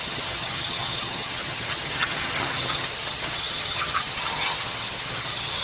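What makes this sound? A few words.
woodland ambience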